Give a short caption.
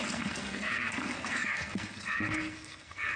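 Live desi magur (walking catfish) squirming and slapping wetly against hands and each other in a shallow basin of water as they are scooped and stirred, with scattered clicks.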